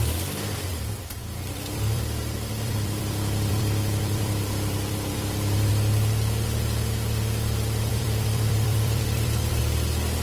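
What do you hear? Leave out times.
1998 Dodge Dakota engine running at idle with its serpentine belt and pulleys turning, run to check the newly replaced water pump and belt.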